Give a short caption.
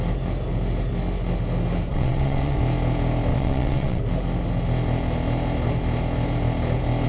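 Renault Clio R3 rally car's four-cylinder engine idling steadily, heard loud inside the stripped cabin while the car waits at the stage start.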